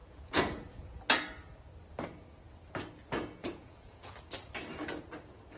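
Steel sleeve hitch frame clanking and knocking against a garden tractor's rear hitch as it is kicked and shoved into place with a boot. A series of sharp metal knocks, the two loudest about half a second and one and a half seconds in, the second ringing briefly, then lighter knocks.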